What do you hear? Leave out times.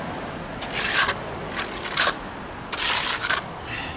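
Steel plastering trowel scraping wet cement plaster.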